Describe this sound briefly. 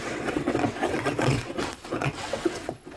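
Wooden strips and bagged parts of a model ship kit being packed back into a cardboard box: irregular knocks of wood on cardboard and the crinkle of plastic bags.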